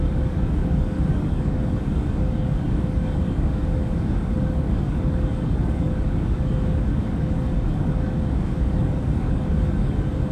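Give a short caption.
Steady airliner cabin noise in flight: a constant low rumble of engines and airflow, unchanging throughout, with a faint steady hum on top.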